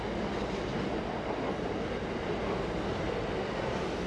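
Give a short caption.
Freight train container wagons rolling past at a steady pace: continuous noise of steel wheels running on the rails.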